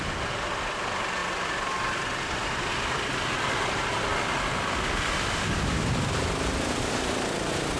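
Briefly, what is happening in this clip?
Wind rushing over the microphone, with road noise, while riding down a paved road.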